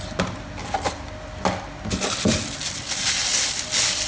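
Handling sounds on a wooden tabletop: a few sharp light clicks and knocks as a small fabric carrying pouch and its plastic bag are picked up and set down, then plastic crinkling and rustling over the last second and a half.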